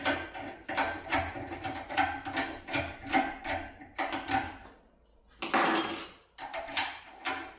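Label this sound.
lock pick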